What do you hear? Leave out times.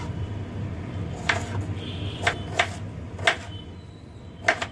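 Kitchen knife slicing an onion on a plastic chopping board.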